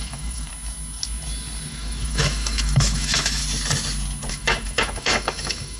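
A small plastic paint bottle and a sheet of paper being handled on a craft mat: scattered sharp clicks and taps, the loudest about halfway through and a quick cluster of them near the end.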